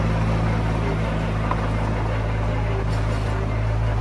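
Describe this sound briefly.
Komatsu D20P bulldozer's diesel engine running steadily under load.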